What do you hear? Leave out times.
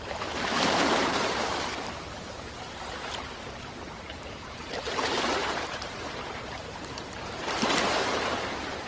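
Small river waves washing up on a sandy beach.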